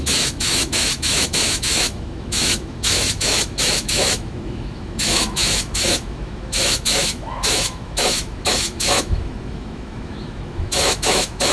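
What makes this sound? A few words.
spray gun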